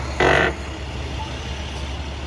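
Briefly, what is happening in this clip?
Heavy tow truck engine idling with a steady low hum, at a street crash scene.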